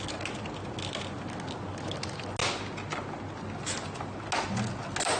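Plastic grill and louver parts of a Samsung mini-split indoor unit clicking and snapping as they are unclipped by hand: scattered sharp clicks, the loudest about four and a half seconds in.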